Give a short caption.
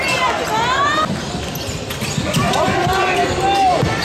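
Basketball bouncing on a hardwood gym floor during a fast break, with sneakers squeaking in short chirps several times, over the din of players and spectators in the gym.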